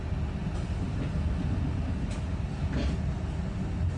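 Steady low rumble of a double-decker bus heard from its upper deck, with a faint steady hum and a brief sharper sound a little past halfway.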